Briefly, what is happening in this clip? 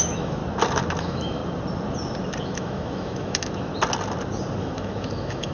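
Ruger Blackhawk single-action revolver being unloaded and reloaded by hand: scattered small metallic clicks and clinks of brass cases and cartridges.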